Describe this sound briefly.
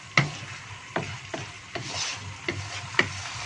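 Wooden spatula knocking and scraping in a nonstick wok as chicken in a thick spice sauce sizzles. The sauce is nearly cooked down.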